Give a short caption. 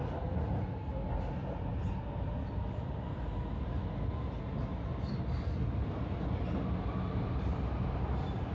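Stockholm metro train running, heard from inside the carriage: a steady low rumble from the wheels and motors.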